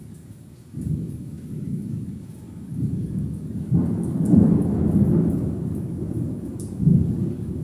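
Thunder rumbling in rolling waves, building to its loudest about halfway through and swelling once more near the end.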